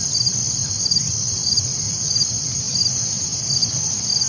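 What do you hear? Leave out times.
Steady high-pitched insect chirring, like a cricket chorus.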